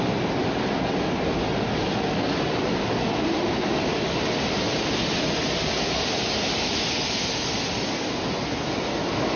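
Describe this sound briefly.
An R46 subway train passes through an underground station platform without stopping and runs on down the tunnel. It makes a steady, loud train noise of wheels on rails.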